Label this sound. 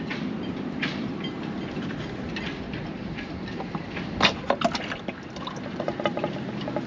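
wrench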